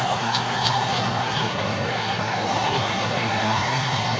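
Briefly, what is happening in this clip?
Twin brushless outrunner motors and propellers of a small electric RC P-38 park flyer, throttled back on landing approach: a wavering drone over a steady low hum.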